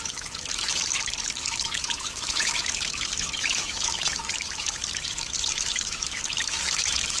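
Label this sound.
bird bath water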